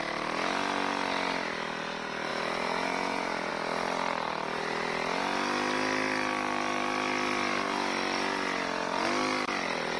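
Snow bike (dirt bike on a snow track kit) engine under load in deep powder, revving up sharply at the start, then rising and falling with the throttle, with a brief drop and pick-up near the end.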